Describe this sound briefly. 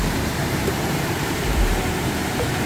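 Waterfall noise with a steady low hum of construction machinery running nearby.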